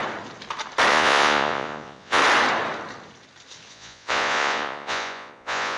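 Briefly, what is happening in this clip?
Gunfire: about twenty shots fired in quick, irregular succession, each a sharp report with a trailing echo.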